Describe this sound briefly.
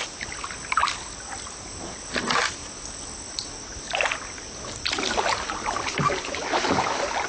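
Kayak paddle strokes.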